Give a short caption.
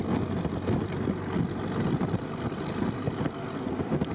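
Jeep Willys running along on asphalt, its engine note steady under a dense rumble of wind and road noise in the open-topped cab.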